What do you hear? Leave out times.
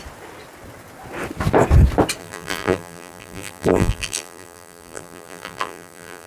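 Pliers cutting and stripping the black outer sheath of a three-core electrical cable, with scattered clicks and a few dull knocks as the cable and tools are handled and set down on a wooden table.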